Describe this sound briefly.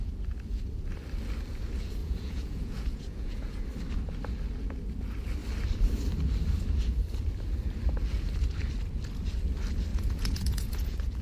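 Footsteps walking through grass on a path, with irregular rustling and faint clicks, over a steady low rumble.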